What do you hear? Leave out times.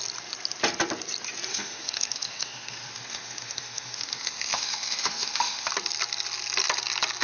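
Screw-type cone log splitter boring its spiral steel cone into a log: the drive motor hums steadily while the wood creaks, crackles and snaps as the log is forced apart.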